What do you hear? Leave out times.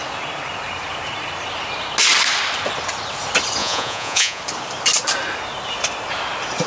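Two shots from a .22 Gamo Bone Collector break-barrel air rifle.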